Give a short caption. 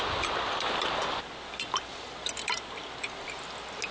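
Scattered light clicks and taps of metal chopsticks against a wooden cutting board and tableware while eating.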